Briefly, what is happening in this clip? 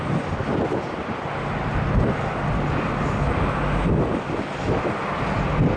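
Jet airliner engines running with a continuous rushing noise.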